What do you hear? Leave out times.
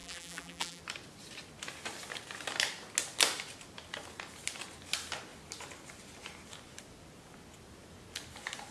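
Large sheet of kami origami paper being folded by hand: irregular rustling and crinkling as it is shifted, with short sharp crackles as creases are pressed flat.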